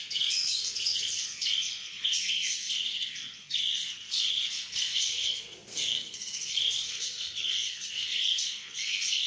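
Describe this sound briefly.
Many caged birds chirping and squawking at once: a continuous, busy high-pitched chatter that runs without pause.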